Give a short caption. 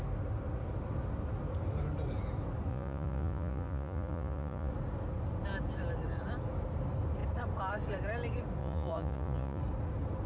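Steady low road and engine rumble inside the cabin of a Honda car moving at highway speed.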